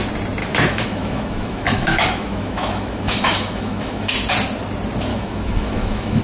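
Handling noise: a scattered run of light clicks, knocks and rustles as hands move the mixer grinder's parts and packing about, most of them in the first five seconds.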